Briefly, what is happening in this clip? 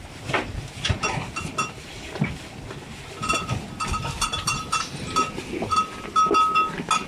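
Cattle at a concrete feed trough: scattered crunches and knocks from the animals feeding.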